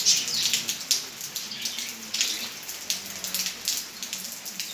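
Rain falling and splattering, an uneven patter of drops.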